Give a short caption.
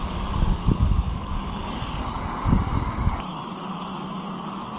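Small gas-canister camping stove burning steadily under a saucepan of water, a continuous hiss.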